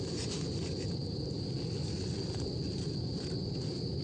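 An insect's steady, high, single-pitched drone over a low rumbling noise, with a few faint scratches as dry forest soil is dug with a knife.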